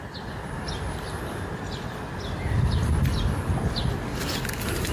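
Birds chirping: a run of short, high, falling chirps about every half second, with a low rumble from about two and a half seconds in.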